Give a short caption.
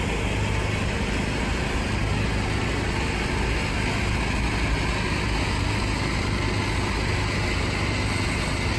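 A motor running steadily.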